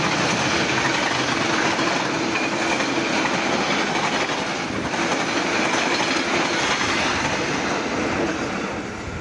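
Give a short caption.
CC 203 diesel-electric locomotive hauling a passenger train at speed.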